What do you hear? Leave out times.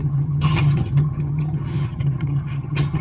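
Close-miked eating sounds.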